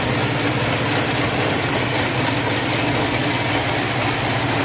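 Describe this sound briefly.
Needle loom weaving narrow tape, running steadily with a fast, even mechanical clatter over a constant motor hum.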